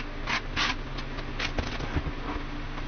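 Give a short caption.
Scattered clicks and taps of tiles and hand tools being handled during wall tiling.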